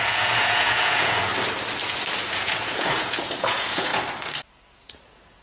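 John Deere 140 garden tractor converted to a 48-volt electric transaxle, driving under its own electric power: a steady hiss of tyres and drivetrain over a low hum, loudest about half a second in, with a few light clicks. It cuts off abruptly to near silence near the end.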